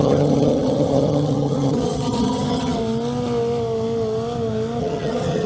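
645 hp turbocharged Honda engine of an off-road buggy running hard at high revs as it hydroplanes across water. The engine note is steady, drops slightly about one and a half seconds in, then wavers up and down.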